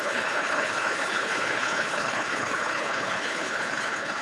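Steady rushing noise, even in level throughout, with no distinct knocks, calls or pitched tones.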